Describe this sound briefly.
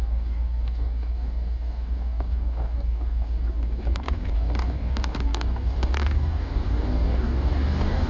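Lancia Thema 8.32's Ferrari V8 pulling away and accelerating through the gears, heard from inside the cabin. Its pitch rises with each pull and drops at each shift, getting louder over time, over a heavy low road and wind rumble.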